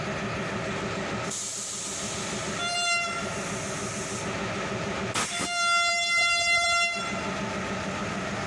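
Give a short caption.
Vande Bharat Express electric train set approaching and running past with a steady hum and rumble.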